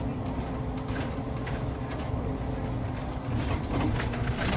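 City bus on the move, heard from inside: steady engine and road rumble with a steady low hum, and a few rattles and knocks about four seconds in.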